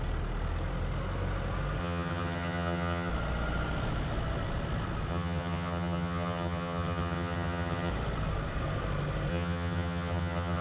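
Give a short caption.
Nissan Navara D22's 2.5-litre common-rail four-cylinder turbo-diesel engine running steadily as the ute drives through soft sand, heard from outside beside the front wheel. Its note rises and falls a little with the revs.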